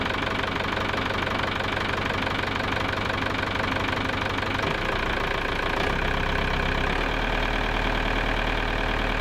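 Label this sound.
marine diesel engine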